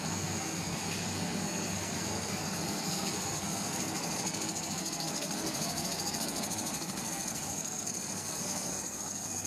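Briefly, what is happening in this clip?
Jumbo-roll paper slitting and rewinding machine running with a steady mechanical din.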